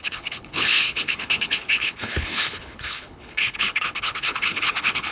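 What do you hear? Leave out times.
Paper tortillon (blending stump) rubbing graphite into a paper tile in rapid short strokes, a faint scratchy rubbing that comes in several runs with brief pauses between them.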